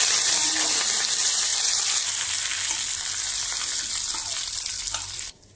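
Tempering of mustard seeds, dried red chillies and curry leaves sizzling in hot coconut oil, with a few scattered pops. It cuts off suddenly near the end.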